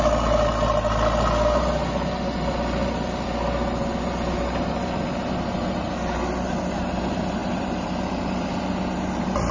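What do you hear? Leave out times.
Diesel engine of a JCB 3DX backhoe loader running steadily.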